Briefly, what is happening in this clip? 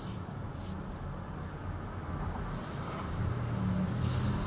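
Car driving in city traffic as picked up by a dashboard camera: steady engine and road rumble, with short hisses of passing traffic.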